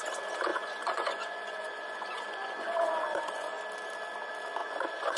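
Light scattered clicks, scrapes and short squeaks of a rubber-gloved hand wiping and smoothing the wet plaster of Paris bead along the porcelain toilet base, with one sharper click a little past the middle.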